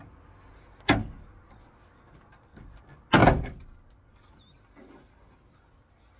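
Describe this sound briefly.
Plastic trim clips snapping loose as the inner trim panel of a Peugeot Partner / Citroen Berlingo tailgate is pried off.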